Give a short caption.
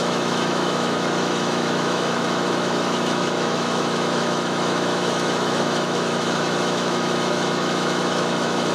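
Zero-turn riding mower engine running steadily at a constant speed, with no revving or changes.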